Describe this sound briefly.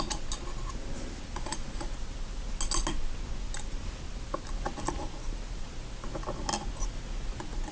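Tweezers and small lock pins clicking and tapping against a metal pin tray as the pins are sorted into its slots. The clicks are light and irregular.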